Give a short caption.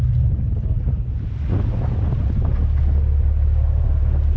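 A fishing boat running at speed: a steady low engine and hull rumble with wind buffeting the microphone and spray splashing along the side.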